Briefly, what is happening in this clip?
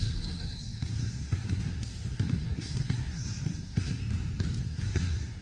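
Voices chatting on a basketball court, with a basketball bouncing now and then on the hardwood gym floor.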